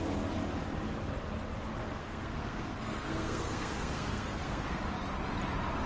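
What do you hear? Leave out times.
Road traffic in a city underpass: cars, a bus and a pickup truck passing, a steady rumble of engines and tyres that swells as each vehicle goes by.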